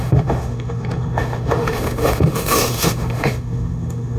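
Cardboard cereal box being opened by hand: the glued top flaps pulling loose with a few sharp snaps, the loudest about a third of a second in, and a short tearing rasp a little before three seconds in.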